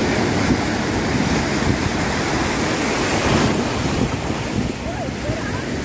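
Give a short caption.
Rough Mediterranean surf breaking and washing over stone breakwater blocks, with a continuous rush of water and wind buffeting the microphone.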